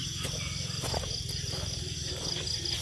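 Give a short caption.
Night chorus of insects and frogs in wet fields: a high, fast-pulsing trill that swells and fades, over a steady low background rumble, with scattered sharp clicks and knocks.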